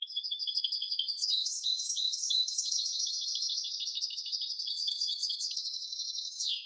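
European goldfinch singing one long continuous phrase of rapid, high twittering notes for about seven seconds. It ends in a quick falling note and then cuts off sharply.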